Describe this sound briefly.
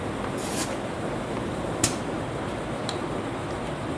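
Tyre valve stem letting out short hisses of air as a dial pressure gauge is pressed on and taken off, with a few sharp clicks from the gauge against the valve, over a steady low background hiss.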